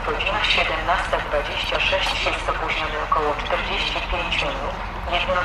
Poznan, main train station, platform - announcements in the cold
delayed trains announcements. hum of a resting train engine in the distance
Poznań, Poland, 15 November 2012